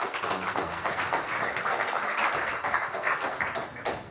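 Audience applauding. The clapping starts just after the opening and dies away near the end.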